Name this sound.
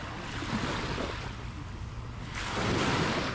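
ocean waves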